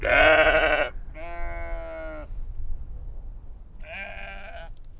hupperdange, sheep pasture
On a windy hill. A big group of sheeps baaing to the stranger at the road.
Hupperdange, Schafweide
Auf einem windigen Hügel. Eine große Gruppe von Schafen blökt den Fremden auf der Straße an.
Hupperdange, pâture de moutons
Sur une colline dans le vent. Un grand troupeau de moutons bêlant à un étranger sur la route.
Heinerscheid, Luxembourg, 13 September 2011, 17:30